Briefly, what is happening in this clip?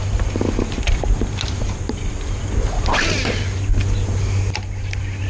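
Fishing rod and baitcasting reel being handled and worked: scattered rustles and clicks.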